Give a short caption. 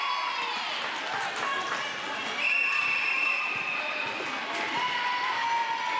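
Volleyball players and spectators shouting and calling out in a large, echoing sports hall, with the ball being hit and bouncing. A few brief high squeaks cut through the voices.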